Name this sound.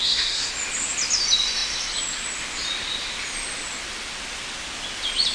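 birds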